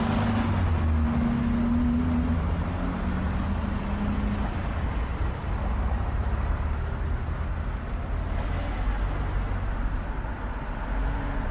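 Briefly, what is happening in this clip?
Busy street traffic: a steady road rumble with several cars passing by one after another.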